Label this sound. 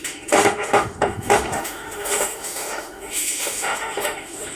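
dishes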